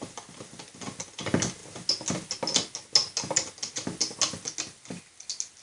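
Hand screwdriver driving screws into a Snapper riding mower's chain case cover: a run of small, irregular clicks, several a second, that stops about a second before the end.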